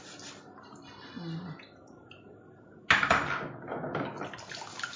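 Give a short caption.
Mussels being scrubbed with a scouring pad in a plastic basin of water: rubbing and sloshing, with dripping as shells are lifted out.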